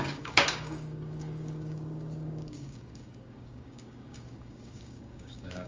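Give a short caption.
Artificial flower stems being handled and set down on a wooden worktable: scattered sharp clicks and short rustles.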